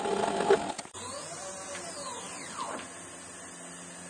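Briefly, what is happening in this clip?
CNC milling machine running, its spindle driving a three-degree taper cutter on a light finishing pass along an aluminium mould plate.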